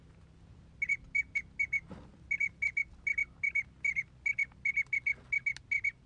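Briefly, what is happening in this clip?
Hand-blown duck calling close by: first several long, raspy, wavering calls.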